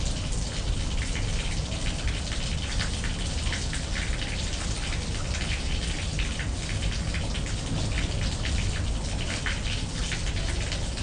Domain du Schlassgoard, Esch-sur-Alzette, Luxemburg - river Alzette, water inflow
some drainage into river Alzette, which runs in a concrete canal. Inflow decreases suddenly
(Sony PCM D50, Primo Em272)